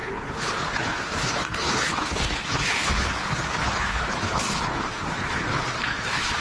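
Ice hockey play heard from the goal: skates scraping the ice and sticks clacking in a rink, with one sharp knock about one and a half seconds in.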